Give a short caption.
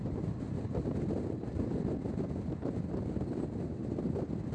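Express train running along the track: a steady, loud rumble of wheels on the rails, with no breaks and no change in pace.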